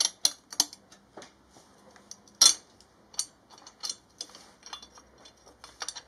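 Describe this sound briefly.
Hand tools clinking and clicking against metal in short irregular bursts while a stainless steel exhaust header pipe is fitted and bolted to the engine.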